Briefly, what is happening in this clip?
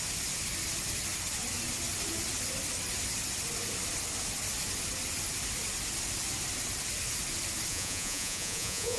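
Steady rushing hiss of background noise.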